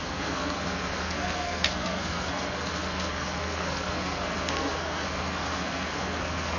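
Heavy rain falling on a wet street: a steady hiss with scattered ticks of drops, and a steady low hum underneath. It fades in at the start.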